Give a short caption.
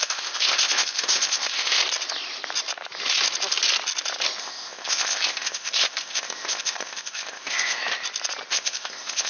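Footsteps crunching on the gravel ballast of a railway track at a steady walking pace.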